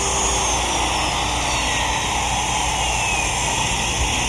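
An electric router winding down after being switched off: a faint falling whine that fades over about three seconds, over a steady hiss.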